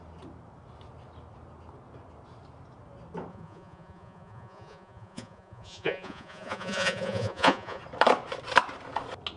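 Sealed-beam headlight being pushed into its metal headlight bucket: a single knock, then a dense run of sharp metal clicks and knocks in the second half.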